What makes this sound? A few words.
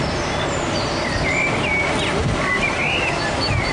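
bird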